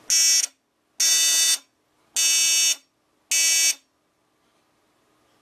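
Piezo buzzer of a 555-timer shadow detector circuit sounding four shrill beeps of about half a second each, roughly a second apart, then falling silent.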